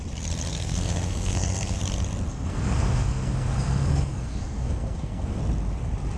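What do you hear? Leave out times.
Wind buffeting the microphone of a moving vehicle over a steady road rumble, with an engine note swelling and climbing a few times as it accelerates.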